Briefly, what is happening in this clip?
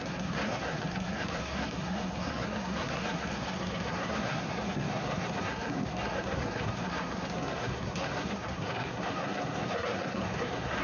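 2011 Chevrolet Silverado 2500HD's 6.0-litre gas V8 idling steadily.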